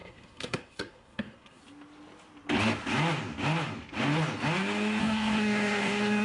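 Countertop blender: a few knocks as the jar is filled and lidded, then the motor starts about two and a half seconds in. Its pitch surges up and down several times as it takes up the thick chocolate batter, then settles into a steady run.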